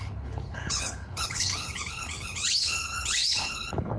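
Dog whining in high-pitched squeaks: a run of short wavering squeaks from about half a second in, with two louder rising squeals around two and a half seconds in.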